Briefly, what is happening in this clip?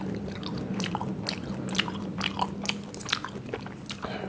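Eating sounds: a fork and knife clicking and scraping on the plate as they cut into a large bakso meatball, mixed with chewing. Many sharp, irregular clicks.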